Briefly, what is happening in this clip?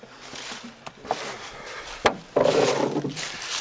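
Sharp clunks and knocks.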